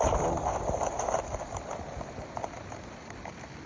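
Crumpled brown kraft packing paper rustling and crinkling as it is handled, with one sharper crackle just after the start, then faint scattered crackles.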